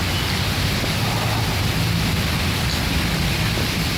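Steady splashing hiss of thin water jets from the pool wall falling into a swimming pool, over a low steady hum.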